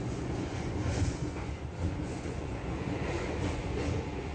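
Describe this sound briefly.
Inside a Taiwan Railway EMU500 electric commuter train running along the line: a steady rumble from the wheels and running gear.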